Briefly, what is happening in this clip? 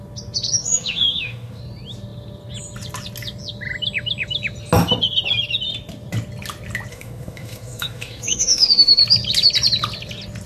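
Songbirds chirping and trilling in repeated phrases, some falling in pitch, with a few sharp knocks in between.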